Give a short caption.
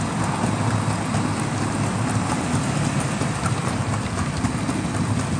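Model coal train hauled by a Fleischmann BR 41 2-8-2 steam locomotive running on the layout track, giving a steady rattle of the wagons' wheels on the rails.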